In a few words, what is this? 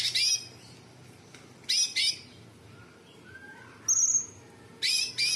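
songbird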